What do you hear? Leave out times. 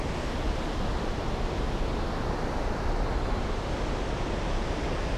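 Water released through a dam's partly opened spillway gates, pouring down the spillway and churning in the river below with a loud, steady rush.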